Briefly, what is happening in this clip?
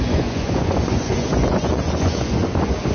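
Kintetsu commuter electric train pulling in beside the platform, its wheels clicking over rail joints as the cars pass close by, with bursts of high hissing as it brakes.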